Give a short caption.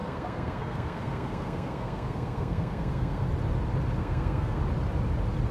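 Wind buffeting the microphone.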